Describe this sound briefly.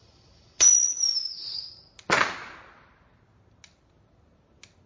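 Bottle rocket launching from a homemade launcher: a faint fuse hiss.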